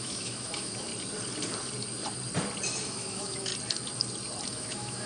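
Tap water running into a sink while hands are washed in the stream, with a few short, louder splashes about halfway through and later on.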